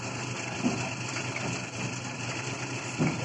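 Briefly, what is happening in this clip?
Toyota forklift engine running steadily as it holds a load of steel bitumen drums up to a truck bed, with a few knocks from the drums being handled.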